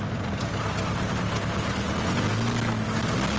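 Classic Lada sedan's four-cylinder engine running under load as the car drives off, its note dipping and climbing a few times. The engine is running on pistons whose burn holes were patched with epoxy and glue.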